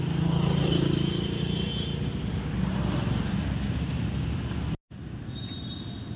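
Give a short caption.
Street traffic: motorcycles and scooters running past, with a steady engine rumble.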